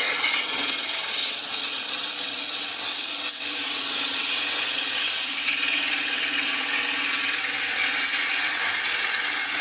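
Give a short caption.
Bowl gouge cutting into the outside of a spinning wooden bowl on a lathe: a steady, loud hiss of shavings tearing off.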